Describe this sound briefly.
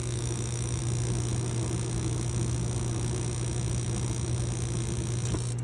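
Mr. Heater Big Maxx MHU50 gas unit heater's combustion air blower running with a steady hum.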